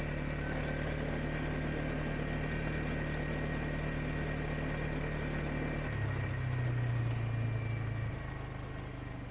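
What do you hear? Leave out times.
ATV engine running steadily under way.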